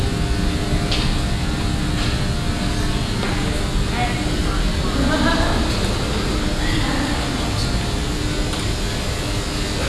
Madrid, CaixaForum - lights over ticket office
(binaural) walking around one of the floors. the space is filled with sound of buzzing fluorescent lamps. very dense grid of imposing buzz. there is no place on the floor where you can escape it. wonder if the employees notice it and if it bothers them.